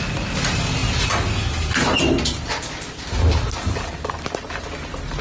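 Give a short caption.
Sliding car doors of a 1972 Otis traction elevator closing after a floor button is pressed, with scattered clicks and knocks and a low rumble as they shut.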